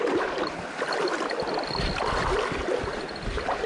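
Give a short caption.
A hooked salmon being played close in on a spinning rod.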